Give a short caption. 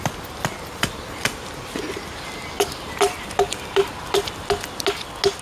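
Small hatchet chopping into a short length of wood on a log block, roughing out a spoon blank.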